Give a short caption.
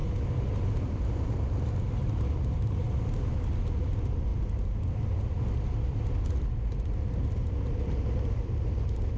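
Wind buffeting a bicycle-mounted GoPro's microphone on a fast downhill run: a loud, steady low rumble and rush of air.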